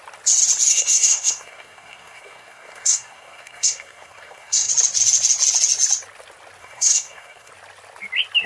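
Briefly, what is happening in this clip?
Female Pekin robin (red-billed leiothrix) calling, the lure call used to draw male robins.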